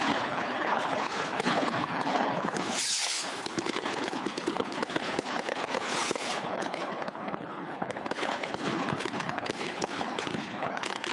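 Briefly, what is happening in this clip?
Massed fireworks: many bangs and crackles overlapping without a break, a dense continuous barrage.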